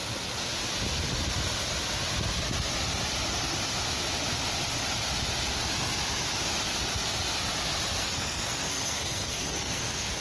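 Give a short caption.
Waterfall: a steady rush of falling water.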